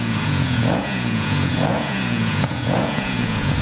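Motorcycle engine revving over and over, the pitch rising and falling about once a second.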